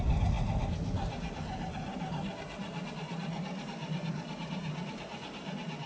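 Electric motor and gears of a radio-controlled scale pickup truck whining steadily as it drives off towing a small trailer, fading as it moves away.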